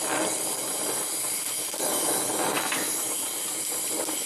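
Oxy-acetylene torch flame hissing steadily while brazing a steel hydraulic line, with a few faint ticks.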